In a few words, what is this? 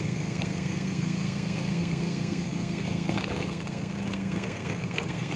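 motorcycle engine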